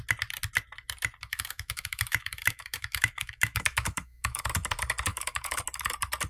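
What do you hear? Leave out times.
Fast typing on mechanical keyboards fitted with MAXKEY Miami Nights SA-profile double-shot ABS keycaps. It starts on factory-lubed linear Gateron Red switches.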